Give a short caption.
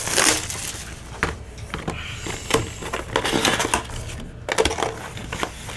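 A cardboard trading-card hobby box being opened by hand and its card in a clear plastic holder pulled out: crinkling and tearing of the box, with a string of sharp clicks and knocks from the cardboard and plastic.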